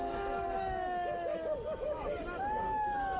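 Several men yelling together in long, drawn-out shouts, their voices overlapping at different pitches, with a fresh yell rising in about two and a half seconds in.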